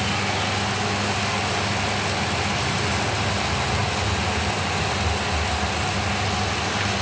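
An electric cooling fan running: a steady low mains hum under an even, airy rush.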